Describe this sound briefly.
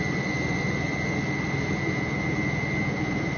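Indesit 6 kg front-loading washing machine spinning its drum with water still inside: water churning against the door glass over a steady motor hum with a high whine.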